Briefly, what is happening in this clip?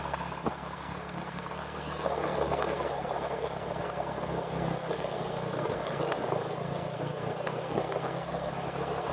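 A vehicle engine running at a steady speed.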